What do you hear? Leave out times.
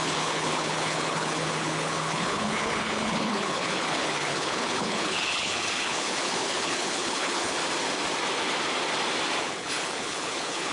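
Dump truck tipping a load of gravel: the gravel pours and slides out of the raised bed with a steady rushing hiss, over the truck's diesel engine running the hoist.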